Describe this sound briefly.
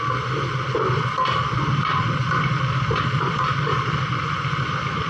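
Chicken feet sizzling in a lidded frying pan over a portable butane gas stove, a steady hiss with a low hum beneath it. Several light metal clinks of the lid and a spoon.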